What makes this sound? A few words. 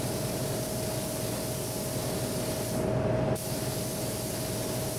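spray gun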